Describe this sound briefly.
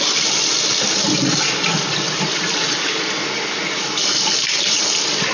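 Bathroom sink tap running steadily.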